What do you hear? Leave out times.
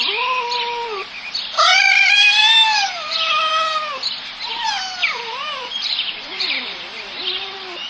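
Small birds chirping throughout.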